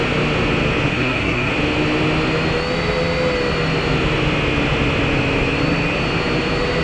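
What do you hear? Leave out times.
SYMA X5HC-1 quadcopter's small electric motors and propellers whining close to its onboard microphone.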